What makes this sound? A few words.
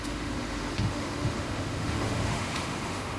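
rumble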